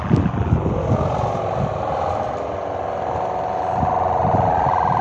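The bow hummer (sendaren) of a large Javanese gapangan kite droning in the wind as the kite climbs: a steady buzzing tone that swells louder about three and a half seconds in. Wind buffets the microphone underneath.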